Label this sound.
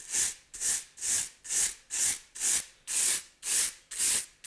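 brush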